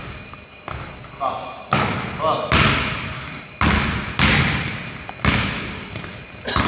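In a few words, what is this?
basketball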